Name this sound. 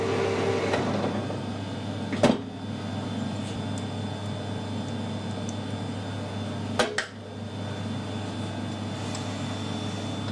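file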